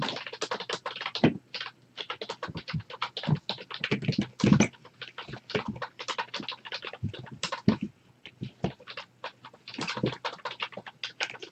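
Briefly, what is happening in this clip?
Typing on a computer keyboard: rapid, irregular key clicks with short pauses between runs.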